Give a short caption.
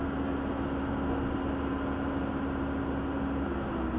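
Case backhoe's engine running steadily, its pitch shifting up and down a few times as the hydraulic arm works.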